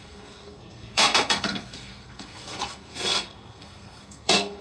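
Aluminium pot lids and plates clattering as a biriyani pot sealed for dum cooking is opened. There is a sharp metal clatter about a second in, a brief scrape around three seconds, and a single clank near the end.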